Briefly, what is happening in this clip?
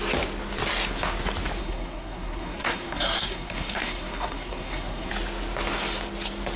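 Cardboard graphics-card box being handled and opened: scattered taps, scrapes and rustles as the inner box slides out of its outer sleeve, over a steady low hum.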